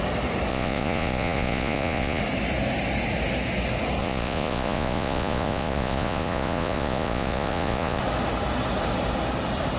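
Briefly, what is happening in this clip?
Truck-mounted road sweeper at work: a steady, loud mechanical drone from the engine and suction fan, with a faint steady whine, as the rotating gutter brush sweeps a layer of dirt off paving.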